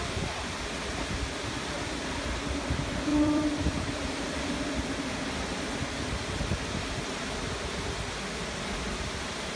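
Steady rush of a waterfall, with a KiHa 40 series diesel railcar passing above it. The railcar gives a short horn blast about three and a half seconds in, and the faint drone of its engine comes and goes around it.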